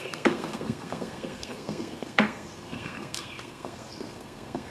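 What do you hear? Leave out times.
Wet squelching and rustling as a roe deer's stomach and intestines are worked loose and pulled out of the hanging carcass by gloved hands during field dressing, with scattered sharp clicks and knocks.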